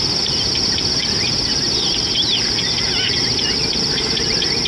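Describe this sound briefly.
Steady high-pitched insect chorus.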